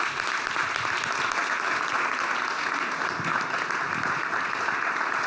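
Audience applauding: a steady round of many hands clapping.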